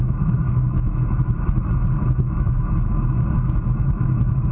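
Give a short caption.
Steady wind rush and road rumble picked up by an action camera mounted at the handlebars of a road bike riding at about 25 mph, with a few faint knocks.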